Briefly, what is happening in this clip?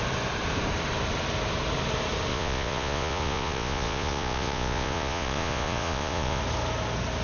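Bizon Z056 combine harvester working in spring barley: its diesel engine and threshing machinery run steadily while it drives away, the sound slowly fading.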